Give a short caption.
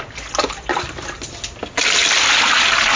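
Water poured from a plastic scoop over a whole raw chicken into a metal basin, with splashing and sloshing as the bird is rubbed and rinsed by hand.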